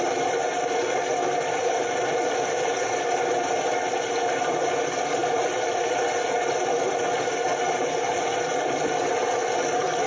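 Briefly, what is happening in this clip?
LG TurboWash 6 Motion front-loading washing machine in its first rinse: the direct-drive motor turns the drum steadily, with wet laundry tumbling inside.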